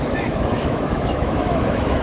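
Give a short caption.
Steady beach ambience: a continuous wash of noise with faint voices in the background.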